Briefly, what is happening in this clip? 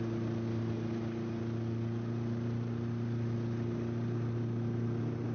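Tow boat's engine running at a steady speed, a constant low drone that holds its pitch throughout, over the rush of water from the boat's wake.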